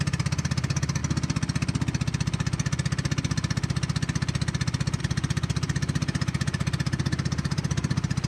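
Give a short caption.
Engine of a motorized outrigger boat (bangka) running steadily at cruising speed with a fast, even chugging beat, over a hiss of wind and water.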